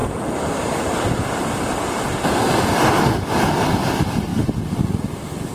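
Ocean surf washing onto a sandy beach, swelling louder about halfway through as a wave breaks, with wind buffeting the microphone.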